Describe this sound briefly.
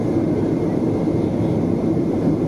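Airplane engine drone heard from inside the cabin, loud and steady, with a constant hum running under it.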